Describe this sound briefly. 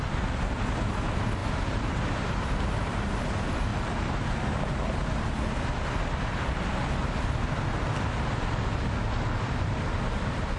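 City street traffic.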